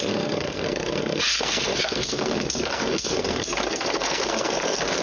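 Two Beyblade Burst GT tops, Heaven Pegasus 10 Proof Low and Slash Dragon, spinning and clashing in a plastic stadium: a loud, continuous whirring scrape of their tips on the stadium floor, dense with sharp clacks as they collide. Slash Dragon bursts apart partway through, while Heaven Pegasus keeps spinning.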